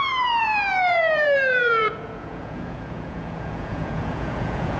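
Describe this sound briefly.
Emergency vehicle sirens over traffic noise. First a siren rises and holds, dips and rises again.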